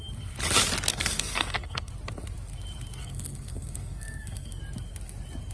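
A plastic bag of shredded cheese crinkling in a loud burst about a second in, over a steady low rumble.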